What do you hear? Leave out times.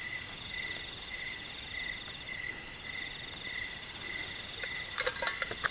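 Night-time insect chorus, crickets calling in steady pulsing trills at a few different pitches.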